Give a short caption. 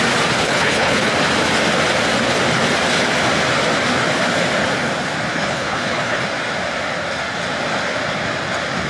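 EN57 electric multiple unit rolling on the rails, a steady running noise that slowly fades.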